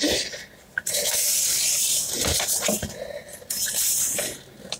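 Paper rustling as the pages of a paperback graphic novel are leafed through: two soft sweeps of rustle with a few light taps between them.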